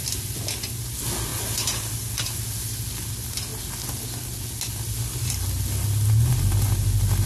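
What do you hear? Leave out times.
Picanha steaks sizzling on the iron grate of a wood-fired grill, a steady hiss broken by scattered sharp pops.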